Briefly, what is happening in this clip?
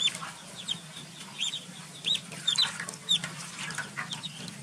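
Ducklings peeping: many short, high cheeps in quick runs.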